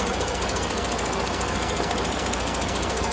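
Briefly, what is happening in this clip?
Detroit DD15 14.8-litre inline-six diesel engine running steadily at idle, a rapid, even diesel clatter with no change in speed.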